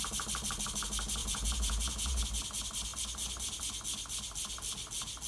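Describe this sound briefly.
Homemade Stirling engine driving a mini alternator, running with a rapid, even clicking from its mechanism that gradually gets slower and quieter.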